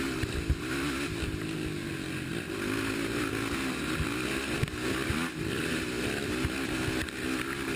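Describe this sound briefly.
Race quad (ATV) engine running hard, its pitch rising and falling with the throttle and gear changes over a rough trail, heard from the rider's helmet camera.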